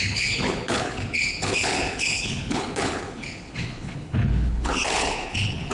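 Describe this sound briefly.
A squash rally in play: the hard rubber ball knocks sharply off the rackets.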